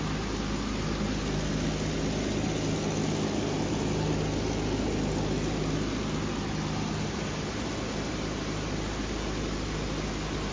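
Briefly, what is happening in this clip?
Twin Wright R-2600 radial engines of a North American B-25 Mitchell bomber droning steadily in cruising flight, heard from inside the cockpit as a deep, even hum.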